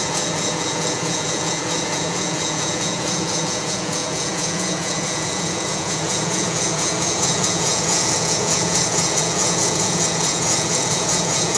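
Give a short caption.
Fracino Roastilino coffee roaster running, a steady mechanical whir and hiss while the beans churn in its glass roast chamber.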